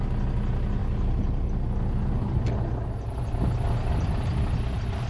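Large truck's diesel engine idling steadily.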